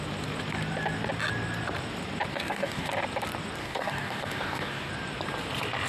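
A bird calling: scattered short clucks and clicks, with two brief thin held notes, one about one and a half seconds in and a longer one about four seconds in.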